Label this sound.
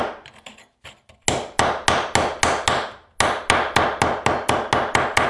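hammer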